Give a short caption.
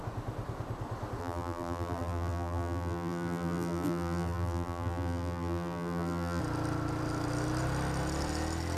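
Yamaha FZ150i's single-cylinder four-stroke engine running under way.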